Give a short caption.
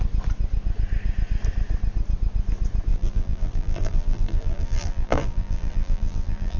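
Low electrical buzz, pulsing rapidly and evenly, with a few sharp clicks and taps of small plastic Lego pieces being handled.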